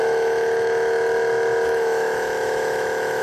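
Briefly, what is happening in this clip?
Mushroom-picking gantry robot working through repeated pick cycles, making a steady, loud whine with a few fixed pitches.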